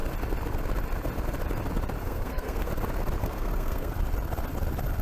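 Military helicopter hovering, its rotor and engine noise loud and steady with a fast flutter, heard at the open cabin door.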